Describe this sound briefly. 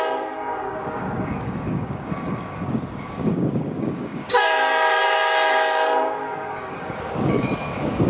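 Horn of a Norfolk Southern GP38-2 diesel locomotive sounding for a grade crossing.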